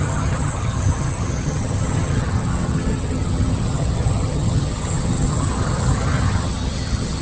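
Wind buffeting the microphone in uneven low gusts, over a steady high-pitched insect chorus.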